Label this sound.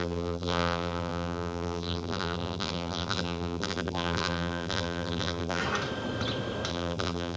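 church bell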